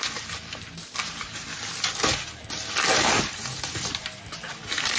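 Bubble mailer crinkling and rustling as a comic is pulled out of it, in several short bursts, the loudest about three seconds in.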